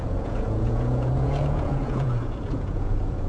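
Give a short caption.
Car engine and road noise of a moving car.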